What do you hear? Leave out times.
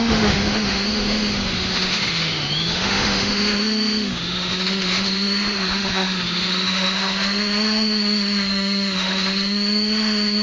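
X550AIOP quadcopter's brushless motors and propellers running in flight, heard from on board as a steady hum with a high whine above it, wavering in pitch as the throttle changes.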